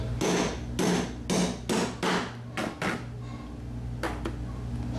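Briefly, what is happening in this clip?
Hammer blows on the drive end of a socket, knocking the needle bearing out of a Ford 1G alternator's slip-ring end housing.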